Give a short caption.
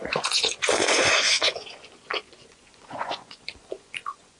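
Eating sounds: chewing of a steamed dim sum dumpling and chewy jjolmyeon noodles, with many short mouth clicks. Louder noisy stretches come now and then.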